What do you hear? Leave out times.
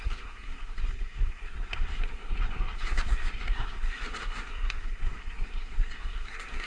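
2013 Trek Rumblefish Pro mountain bike ridden fast down dirt singletrack, with heavy wind buffeting on the chest-mounted camera's microphone. Over the steady low rumble come tyre noise and frequent short rattles and clicks of the bike over bumps.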